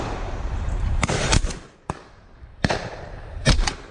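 Shotgun shots at flushed pheasants: several sharp reports, the loudest a close shot about three and a half seconds in, after fainter reports about one and two and a half seconds in.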